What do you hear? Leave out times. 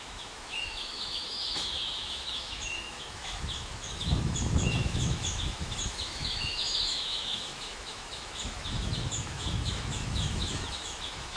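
Garden birdsong.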